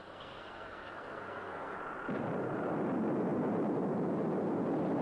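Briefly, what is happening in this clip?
Dynamite blast breaking rock.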